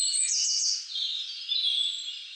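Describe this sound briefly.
A dense chorus of high chirping and trilling animal calls, swelling and fading in waves.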